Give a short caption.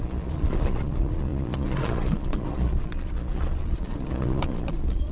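Off-road 4x4's engine running as it crawls along a muddy trail, with frequent knocks and rattles over the steady low rumble.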